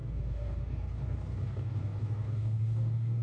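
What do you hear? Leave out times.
Semi truck's diesel engine heard from inside the cab as the truck pulls away and accelerates. The engine drone dips briefly several times as it shifts up through the gears.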